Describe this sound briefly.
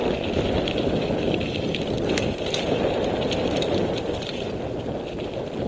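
Mountain bike ridden fast down a dirt forest singletrack: steady tyre noise on the trail with the bike rattling over the bumps.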